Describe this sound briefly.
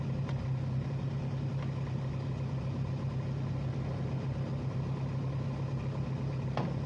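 Kubota RX-203S compact excavator's diesel engine running at a steady, even speed while the boom and arm are worked.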